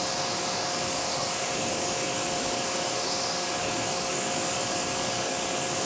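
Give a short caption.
Greenworks electric pressure washer running steadily as its jet of water sprays a car hood.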